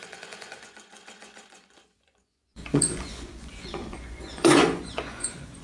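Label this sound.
sewing machine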